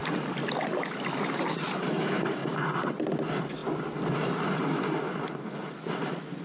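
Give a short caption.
Paddling a Bonafide SS107 fishing kayak: paddle strokes splashing and dripping water, with a few sharp clicks and knocks, over wind on the microphone.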